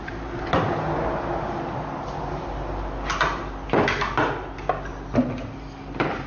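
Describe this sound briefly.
Handling noise from an inverter circuit board with aluminium heatsinks being moved and set down on a wooden table.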